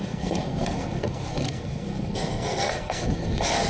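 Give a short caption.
Footsteps climbing wooden stairs: irregular knocks and scuffs of feet on the wooden treads, over a steady low rumble.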